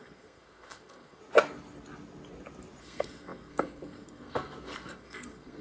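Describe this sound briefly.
Soft, irregular wet clicks and smacks of a baby's mouth chewing food, with a faint steady hum underneath.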